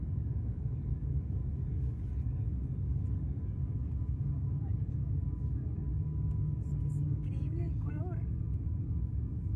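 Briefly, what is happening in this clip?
Cabin noise of an ATR 72 turboprop airliner on approach: the steady, loud low drone of its engines and propellers, with a faint steady whine above it.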